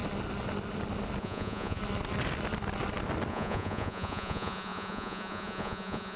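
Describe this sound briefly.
3DR Solo quadcopter's electric motors and propellers buzzing steadily in flight, heard from the drone's own camera.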